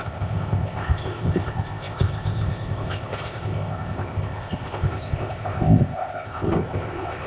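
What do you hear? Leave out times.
Small Komatsu crawler bulldozer's diesel engine running steadily under load as it pushes soil.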